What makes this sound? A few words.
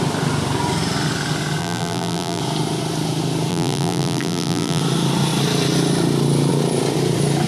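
vehicle engine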